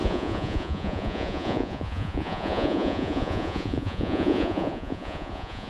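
Snowboard sliding and scraping over packed snow, with wind rushing over the action camera's microphone; the hiss rises and falls in swells as the rider turns.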